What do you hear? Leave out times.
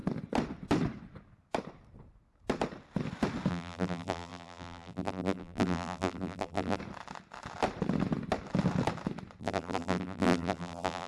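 Aerial fireworks going off.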